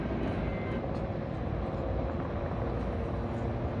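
Two low-flying helicopters passing overhead, their rotors and engines making a steady, unbroken noise.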